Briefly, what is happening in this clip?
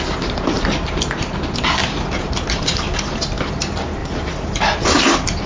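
People slurping and eating rice noodles in soup from paper cups: a few short slurps.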